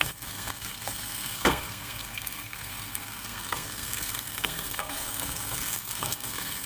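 Chicken pieces sizzling in oil in a wok as a wooden spoon stirs them, with a few sharp knocks of the spoon against the pan, the loudest about one and a half seconds in.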